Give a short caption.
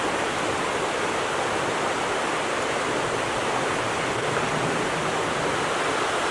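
Steady rushing hiss of open-air background noise.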